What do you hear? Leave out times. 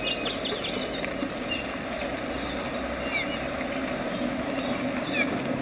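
Small birds chirping.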